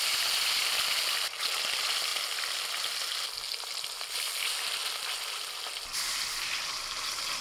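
Thick katla fish steaks frying in hot oil in a wok: a steady, loud sizzling hiss. It changes level abruptly a few times.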